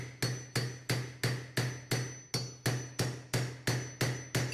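Light, steady hammer taps on a steel rod driving a ball bearing down onto an induction-motor rotor shaft, about three taps a second, each with a metallic ring. The ring has not yet changed to a solid thud: the bearing is nearly but not fully seated.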